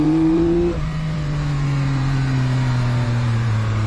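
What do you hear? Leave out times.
2022 Yamaha XSR900's three-cylinder engine running through its stock exhaust under riding load, with a steady rush of wind.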